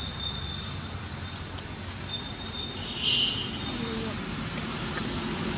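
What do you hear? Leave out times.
Steady high-pitched insect chorus of continuous, evenly pulsing buzzing.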